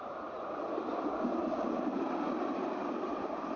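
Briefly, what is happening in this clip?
Tram passing by.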